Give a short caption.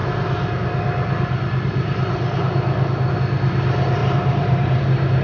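Union Pacific diesel-electric freight locomotives approaching while pulling hard under load.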